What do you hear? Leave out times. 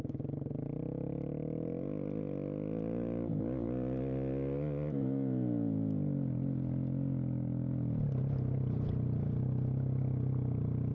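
Scooter engines climbing an off-road track with two riders each, revving with pitch rising and falling.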